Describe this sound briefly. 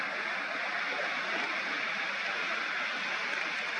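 Ocean surf washing onto a beach.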